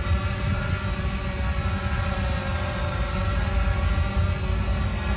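Quadcopter drone's propellers running steadily in flight, a buzzing whine of several held tones, over a rough low rumble that rises and falls.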